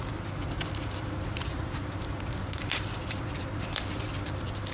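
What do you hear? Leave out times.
Scattered small clicks and ticks of fishing hooks and line being handled on a foam float.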